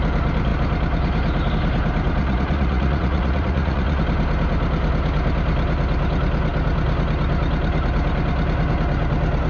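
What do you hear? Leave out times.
John Deere 830's two-cylinder diesel engine idling steadily, its exhaust a fast, even run of pops.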